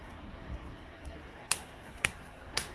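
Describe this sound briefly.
Steady light rain with irregular sharp clicks and pops, about a dozen of them, scattered at uneven gaps.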